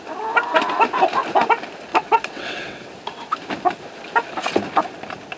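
A small flock of chickens clucking in short calls, with many short, sharp taps and knocks among the calls.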